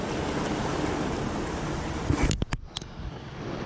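Sea surf washing among rocks, a steady rushing noise. A few sharp clicks come about two and a half seconds in, and the rush is quieter after them.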